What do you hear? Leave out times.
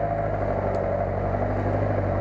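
UAZ-469 off-roader's engine running steadily as the vehicle wades slowly through deep muddy water.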